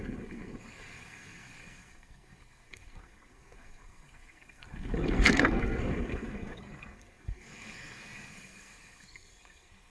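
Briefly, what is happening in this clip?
Scuba regulator breathing heard underwater.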